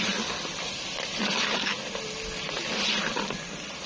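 Slotted metal spatula stirring and scraping vegetables around a clay pot, in a few short scraping strokes with light clicks against the pot, over a faint sizzle.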